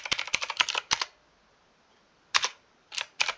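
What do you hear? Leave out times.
Mechanical keyboard typing in bursts of rapid keystrokes.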